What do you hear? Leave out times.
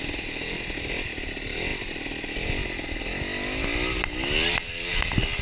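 Trials motorcycle engine, ridden slowly and revved up and down in repeated short blips, with sharp clatter and knocks from the bike over rough ground.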